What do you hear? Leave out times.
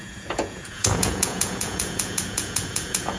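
Kitchen cookware and utensils clinking and knocking at intervals during cooking.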